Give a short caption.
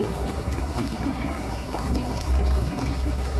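Aquarium filter running: water trickling and pouring steadily into the tank through the filter media.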